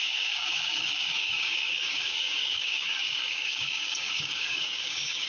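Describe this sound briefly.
Hot lamb broth being poured into a pot over the meat and potatoes: a steady hissing pour that slowly fades.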